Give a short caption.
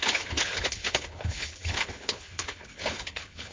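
Paper handling: rustling with many quick clicks and taps as letters are folded and stuck shut.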